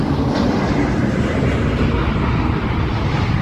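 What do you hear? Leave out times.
Steady roar of aircraft engines on an airport apron, mixed with wind on the microphone.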